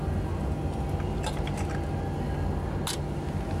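Steady low machinery hum with a faint thin whine above it. A few light clicks come about one and a half seconds in, and one sharper click near the end, from objects being handled.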